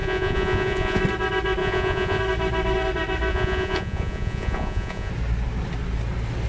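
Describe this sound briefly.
Toyota Land Cruiser engine running under load, heard from inside the cab.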